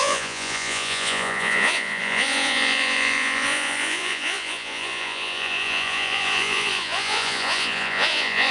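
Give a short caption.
Traxxas Slayer RC truck's TRX 3.3 nitro engine buzzing as the truck is driven, its pitch rising and falling continuously with the throttle.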